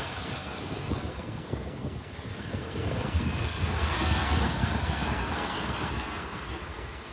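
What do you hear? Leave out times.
Wind buffeting the microphone over small waves lapping on a sandy shore.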